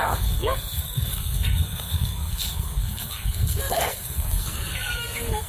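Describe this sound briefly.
Outdoor field ambience: a low wind rumble on the microphone, with scattered bird chirps and calls throughout.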